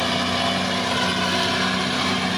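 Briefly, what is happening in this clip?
Caterpillar D6R XL crawler bulldozer's diesel engine running steadily while it pushes earth.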